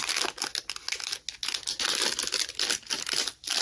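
Clear plastic wrapper of a vintage baseball card pack crinkling and tearing as it is peeled open by hand, in a dense run of irregular crackles.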